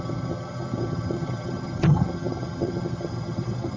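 Steady electrical hum in a small room, with one short, dull knock about halfway through.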